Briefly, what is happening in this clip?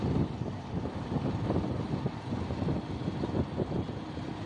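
Road noise from a moving vehicle in night traffic, engine and wind rumbling steadily on the microphone.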